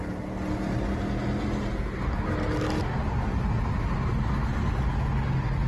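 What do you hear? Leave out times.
Dodge Charger V8 heard from inside the cabin at highway speed, running steadily.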